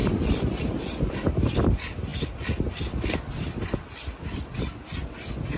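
Rhythmic scraping in quick, even strokes.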